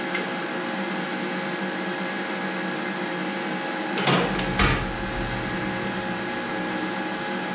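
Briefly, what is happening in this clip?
Steady electric motor hum with fixed tones, running unchanged throughout.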